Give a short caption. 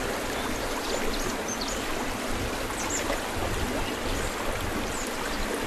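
A small stream running over stones, a steady rushing sound.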